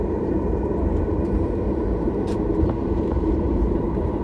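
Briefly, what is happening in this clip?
Steady engine and rolling rumble of a Boeing 737 heard from inside the cabin as the jet moves on the ground with flaps set.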